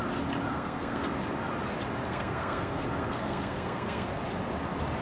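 Birds calling: short chirps repeating every half second or so, over a steady background of outdoor noise.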